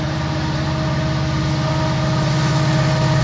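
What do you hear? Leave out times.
A CP EMD SD70ACu diesel locomotive leading a freight train approaches, its engine rumble steadily growing louder as it nears.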